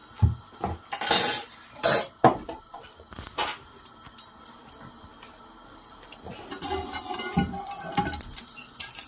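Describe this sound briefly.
Ghee melting in hot oil in a frying pan: scattered small ticks and crackles throughout.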